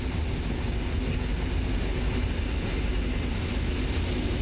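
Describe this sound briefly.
Koleje Mazowieckie EN57AL electric multiple unit rolling slowly into the platform: a steady rumble of wheels and running gear with a low hum.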